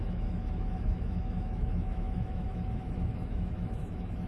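Plow truck's engine idling steadily while parked, a low even rumble with a faint steady whine above it.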